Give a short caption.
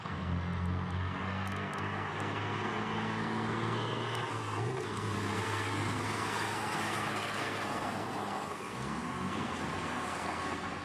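Semi-truck diesel engines accelerating hard down a drag strip, the engine note climbing and dropping in steps through the gear changes.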